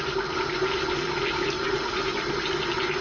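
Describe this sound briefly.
Duck karahi cooking covered in a karahi on a gas burner, an upturned pan serving as the lid: a steady rushing hiss with a fine crackling sizzle over it.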